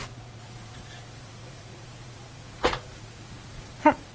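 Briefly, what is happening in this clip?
Three short, sharp knocks as flipped paint cups are set down on the canvas and handled.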